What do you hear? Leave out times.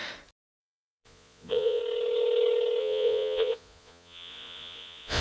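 Telephone ringback tone heard down a phone line.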